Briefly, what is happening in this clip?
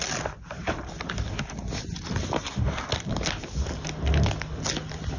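Sticker paper and album pages being handled: irregular rustling and crinkling with scattered small clicks and taps, and a sleeve brushing against the phone's microphone.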